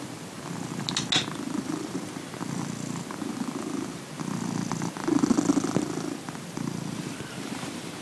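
Domestic cat purring up close, a faint low purr that swells and pauses with each breath. A single sharp click sounds about a second in.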